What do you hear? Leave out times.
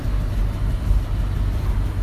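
A 2007 Chevrolet C4500 medium-duty truck's engine idling steadily, a low rumble with an even pulse.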